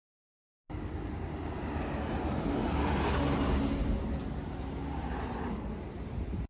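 Road traffic noise beginning after about a second of silence: a steady low rumble with a vehicle passing close by, swelling to its loudest about two and a half seconds in and then easing off.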